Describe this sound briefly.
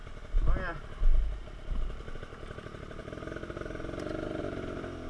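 Dirt bike engine running at low revs.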